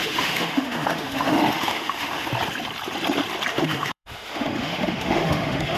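Many fish thrashing and leaping at the surface, trapped in a net being drawn in through shallow water: a constant churning splash with sharper slaps now and then. The sound breaks off for a moment about four seconds in.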